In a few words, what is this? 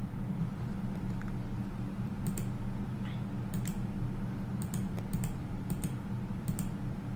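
computer mouse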